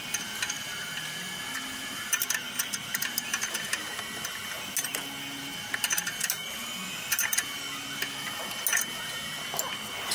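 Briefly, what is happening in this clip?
Hand tools and metal parts clicking and clinking as an engine bay is worked on.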